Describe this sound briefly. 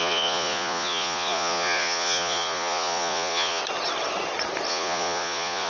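Steady high-pitched drone of insects such as crickets in a rice field.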